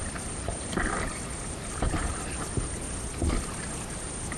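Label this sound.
kayak paddle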